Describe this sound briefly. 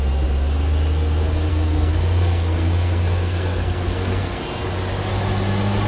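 1978 Bedford M Series 4x4 fire truck's petrol engine heard from inside the cab while driving.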